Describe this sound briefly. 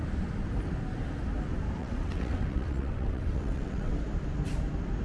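Steady low rumble of city street noise from road traffic, with a few faint clicks.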